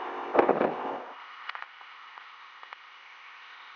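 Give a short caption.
Embraer ERJ-145's twin rear-mounted Rolls-Royce AE 3007 turbofans running with a steady high whine over a jet rush, growing louder.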